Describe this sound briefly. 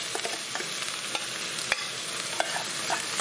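Freshly added chopped onion frying in hot oil in a non-stick frying pan, a steady sizzling hiss.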